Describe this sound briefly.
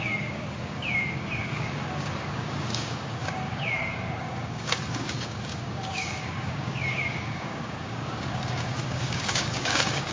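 Baby macaque crying: a dozen or so short, high calls at irregular intervals, each dropping quickly in pitch.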